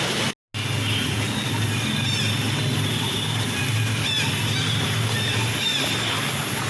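Outdoor ambience: a steady low hum with a few short, high, falling chirps spaced a second or two apart. The sound cuts out completely for a moment under half a second in.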